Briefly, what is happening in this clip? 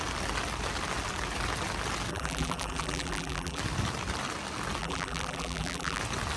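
Steady rain falling and pattering, with a low rumble underneath.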